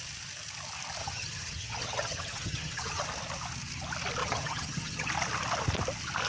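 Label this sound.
footsteps in water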